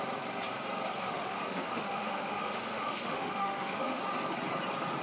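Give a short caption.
Small engine of a 7¼-inch gauge miniature railway locomotive running steadily as the train rolls along.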